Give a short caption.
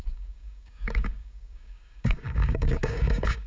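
OneWheel XR+ rolling over a gravel-and-dirt trail: a low rumble with a couple of knocks.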